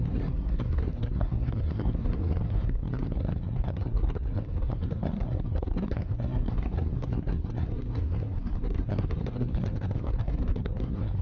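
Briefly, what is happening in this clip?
Motorcycle riding at highway speed: wind rushing over the camera microphone, over steady engine and road noise.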